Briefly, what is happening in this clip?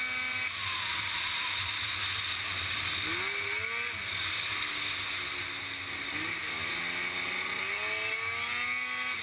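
Supermoto racing quad's engine at race pace, heard from on board.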